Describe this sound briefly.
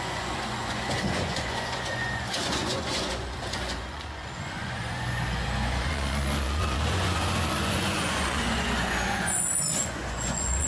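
Automated side-loader garbage truck approaching and pulling up. Its diesel engine grows steadily louder as it nears, with short air-brake hisses.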